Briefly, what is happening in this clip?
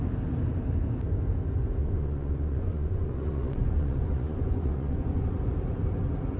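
Car cabin noise while driving: a steady low rumble of engine and road.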